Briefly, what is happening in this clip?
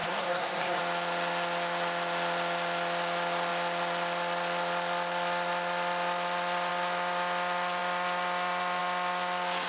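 Suzuki GSX-R600 inline-four engine running at steady cruising revs, heard from on the bike.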